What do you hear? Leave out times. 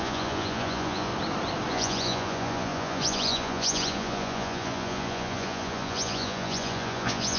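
Small birds chirping faintly over quiet background noise.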